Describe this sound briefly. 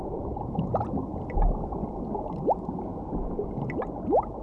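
Muffled underwater ambience: a steady low gurgling rumble of water.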